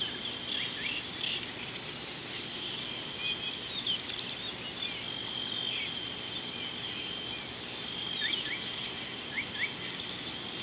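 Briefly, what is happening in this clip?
Outdoor bush ambience: a steady, high-pitched insect drone runs throughout, with many short bird chirps scattered across it over a low background hiss.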